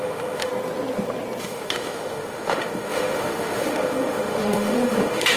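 Classroom room tone with a steady faint hum and a few faint clicks. A brief, louder noise comes just before the end.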